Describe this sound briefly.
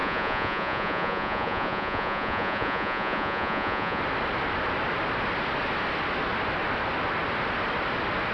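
Steady rush of wind and propeller noise picked up by a camera mounted on a radio-controlled scale Cessna 188 model airplane in flight, with a faint steady motor tone underneath.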